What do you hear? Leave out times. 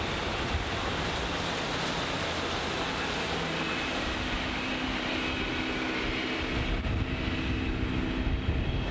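MerCruiser 5.0 MPI V8 sterndrive engine of a sports cruiser running at speed, a steady engine tone over the rush of water off the hull and wind buffeting the microphone.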